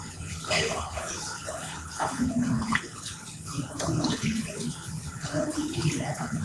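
Thin yellow gulai broth sloshing in a nonstick frying pan as a spoon stirs yellow spice paste into it, with small irregular scrapes and clinks of the spoon against the pan.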